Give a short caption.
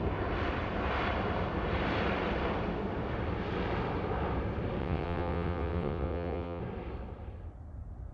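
Engines of an arriving airliner passing close by. A steady engine noise swells to a peak, slowly fades.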